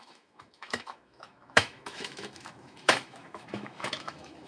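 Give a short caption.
Hatchets chopping dry firewood.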